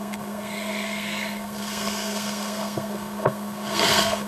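Soft handling noise from hands working over a small wooden flashlight and its parts, with one sharp click about three and a half seconds in, over a steady low hum.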